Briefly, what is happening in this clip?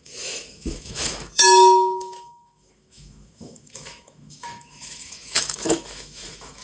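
Kitchen dishes and utensils being handled and knocked together.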